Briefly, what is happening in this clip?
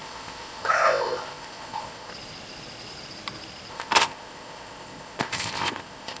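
A few sharp clicks and taps of hands and a screwdriver working on a string trimmer's carburetor and fuel-line fittings.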